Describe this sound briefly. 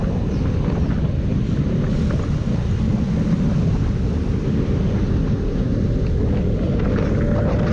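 Steady heavy wind rumble on the microphone of a moving SYM MMBCU scooter.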